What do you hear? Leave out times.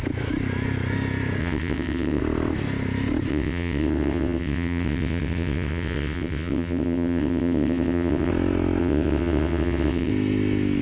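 Off-road motorcycle engine under way on a rough dirt track, revving up and dropping back again and again as the rider works the throttle and gears, with rattling and knocks from the rough ground throughout.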